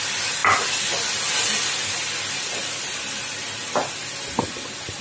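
Fennel seeds sizzling in hot oil in a kadhai, a steady hiss that slowly dies down, with a sharp click about half a second in and a couple of fainter clicks later.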